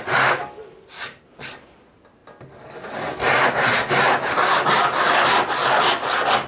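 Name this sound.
handsaw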